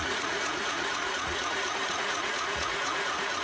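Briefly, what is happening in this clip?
Electric mini sewing machine running steadily under foot-pedal control, its needle stitching through fabric in a fast, even rattle.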